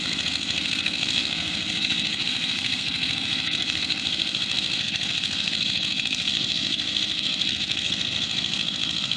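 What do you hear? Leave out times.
Yanmar hand tractor's single-cylinder diesel engine running steadily while it plows.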